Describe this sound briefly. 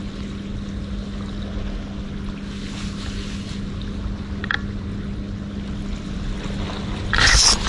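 Seaside ambience at night: a steady low hum over a faint wash of water and wind.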